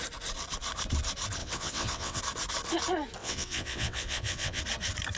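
A wipe scrubbing hard surfaces inside a truck cab: fast, even back-and-forth rubbing strokes, with a low thump about half a second in.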